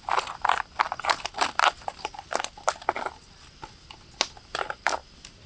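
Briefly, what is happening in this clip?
Mussel shells tipped out of a woven basket onto grass, knocking and clattering against one another with a rustle of grass.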